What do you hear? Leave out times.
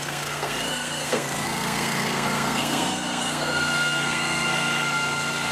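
Engine-driven hydraulic log splitter running steadily.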